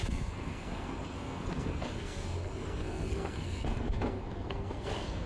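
Mountain bike riding over concrete and pavement: wind buffeting the camera's microphone and tyres rumbling, with a few sharp knocks and rattles from the bike over bumps, twice near the start and loudest about three and a half seconds in.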